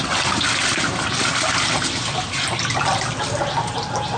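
Water splashing and trickling in a large aluminium basin as a bunch of lemongrass stalks is rubbed and swished clean by hand, then dripping as the stalks are lifted out near the end.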